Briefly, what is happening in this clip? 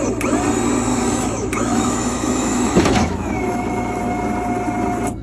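Electric hydraulic pump motor of a Maxon box-truck liftgate running to drive the gate.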